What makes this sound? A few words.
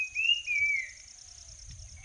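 bird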